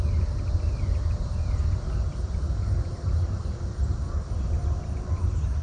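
Outdoor ambience, mostly a gusty low rumble of wind on the microphone, with a few faint high chirps over it.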